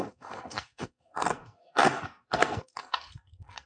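Whole turbot being shifted and set on a cutting board: a run of about eight short, irregular scraping and rubbing noises.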